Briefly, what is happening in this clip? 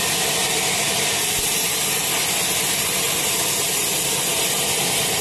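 Sawmill band saw running steadily as it rips lengthwise through a wet teak log. It makes a continuous, even hiss that does not change.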